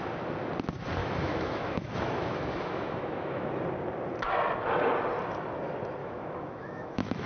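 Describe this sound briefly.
Aerial firework shells bursting in quick, irregular succession.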